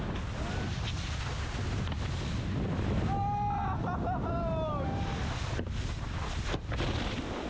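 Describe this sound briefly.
Wind buffeting a small action-camera microphone and water rushing and spraying as wakeboards carve across the lake, in a loud, steady wash of noise that changes sharply at shot cuts. A few short yells rise and fall over it.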